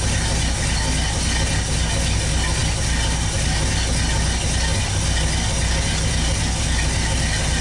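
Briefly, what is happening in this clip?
1964 Pontiac GTO's 389 V8 idling steadily.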